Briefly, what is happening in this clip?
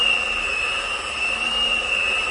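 Kenwood electric hand mixer running steadily on slow speed, kneading flour and water into chapati dough, with a steady high whine.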